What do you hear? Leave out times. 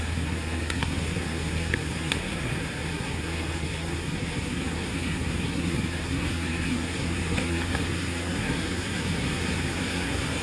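Light aircraft's piston engine and propeller heard from inside the cockpit in flight: a loud, steady low drone that changes little in pitch during the aerobatic manoeuvres.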